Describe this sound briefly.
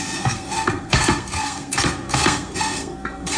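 A kitchen utensil stirring and scraping in a pot or pan.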